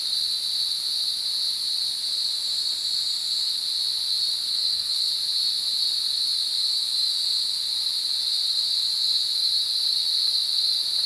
魚池鄉五城村, Taiwan - Cicada and stream sounds
Cicada and stream sounds
Zoom H2n Spatial audio
Yuchi Township, 華龍巷43號, 14 July 2016